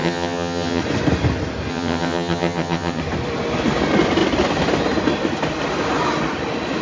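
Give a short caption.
Freight train cars rolling past, wheels clicking over rail joints in a steady clickety-clack.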